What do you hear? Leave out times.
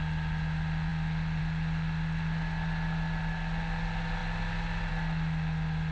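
Powered parachute's engine and propeller running steadily in flight.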